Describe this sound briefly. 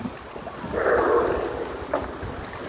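Sea water lapping against shoreline rocks.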